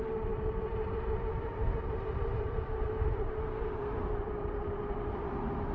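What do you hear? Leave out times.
Motorbike cruising at a steady speed: its drive makes one steady whine that barely changes pitch, over the low rumble of wind buffeting the handlebar-mounted microphone.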